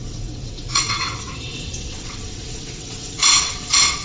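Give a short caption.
Half a cube of butter being unwrapped and scraped with a spoon into a hot stainless-steel frying pan.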